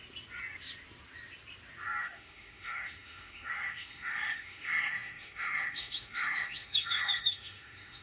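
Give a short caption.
Bank myna calling.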